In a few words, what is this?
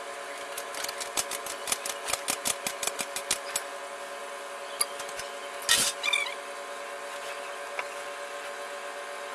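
ratchet wrench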